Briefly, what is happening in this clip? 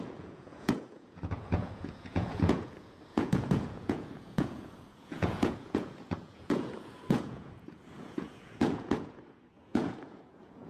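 Aerial fireworks going off overhead in rapid succession: an irregular run of sharp bangs and pops, broken by several longer hissing stretches.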